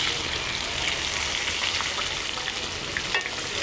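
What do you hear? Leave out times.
Food frying in hot oil: a steady crackling sizzle.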